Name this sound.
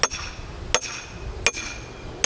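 sledgehammer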